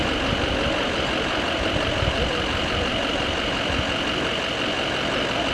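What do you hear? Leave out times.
Vehicle engines idling steadily, with a constant high-pitched tone over the top and a few brief low rumbles.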